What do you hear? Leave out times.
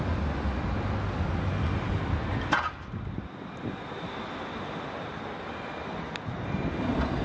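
Pesa Swing 122NaSF low-floor trams running past on street track, their wheels rumbling and clattering on the rails.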